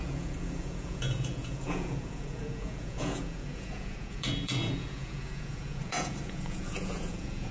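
Metal ladle clinking against metal cooking pots as boiled vermicelli is scooped up and tipped into a pot of milk. A few sharp, ringing clinks, the loudest a quick pair about four and a half seconds in and another near six seconds.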